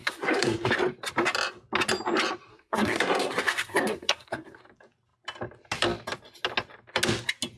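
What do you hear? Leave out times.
Plastic back cover of a Dell Inspiron 7700 all-in-one being pried and pulled off: many short clicks, snaps and scrapes as its clips release, with a couple of brief pauses.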